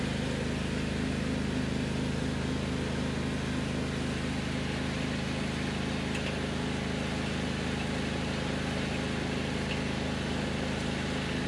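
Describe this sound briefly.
Riding lawn tractor's engine running steadily under load as it pulls a drag over gravel. Worn bearings in its drive belt pulleys add to the noise, which is pretty loud.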